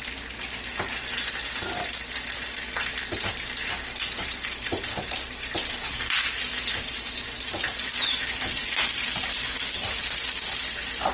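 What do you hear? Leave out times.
Kitchen knife chopping onion on a plastic cutting board.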